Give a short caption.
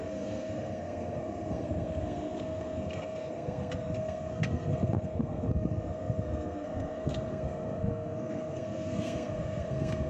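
A motorboat engine running steadily, a constant hum, with wind buffeting the microphone and a few light clicks.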